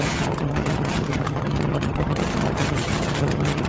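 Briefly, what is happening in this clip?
Car driving along a street, heard from the cabin: a steady low engine and road hum.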